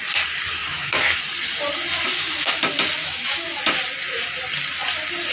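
Spiced boiled potato being mashed and mixed by hand in a steel kadhai: a steady faint hiss with several sharp clicks and knocks against the pan, most of them in the first half.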